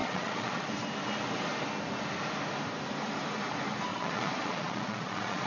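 Wallpaper trimming machine running, the printed paper feeding steadily through its rollers and edge-slitting blades: an even, unbroken mechanical noise with a faint low hum.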